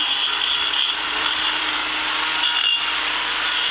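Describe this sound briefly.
Hand-held power grinder running steadily as it trims down a cow's hooves.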